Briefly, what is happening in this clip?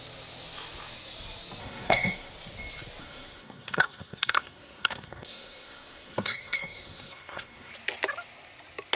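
Glass beer and spirit bottles clinking against each other as they are set into wooden shelves.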